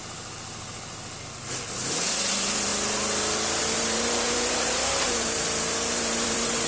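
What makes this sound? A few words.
engine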